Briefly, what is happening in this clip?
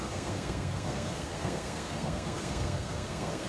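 Steady, loud rumbling noise with no distinct events, heaviest in the low end.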